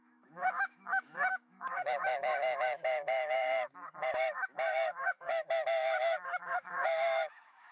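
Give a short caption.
A large flock of geese calling overhead, many honks overlapping in a dense, continuous chorus.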